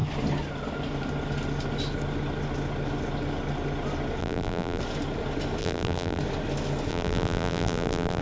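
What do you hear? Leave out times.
Mercedes-Benz Citaro city bus engine idling with a steady low hum.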